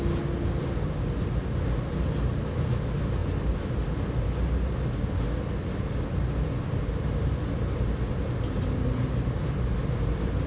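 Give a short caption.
A steady low rumbling drone with no breaks.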